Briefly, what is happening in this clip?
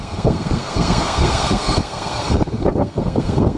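Wind buffeting the microphone in irregular gusts, over the steady high whine of an Avro RJ100's four turbofan engines as it taxis.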